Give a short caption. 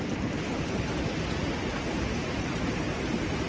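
Steady rush of running hot-spring water spilling over a small cascade.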